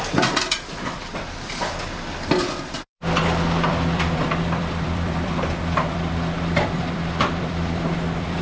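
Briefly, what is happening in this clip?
A gutter-chain barn cleaner running: its belt-driven drive unit hums steadily while the chain drags through the manure gutter with scattered clanks and clicks.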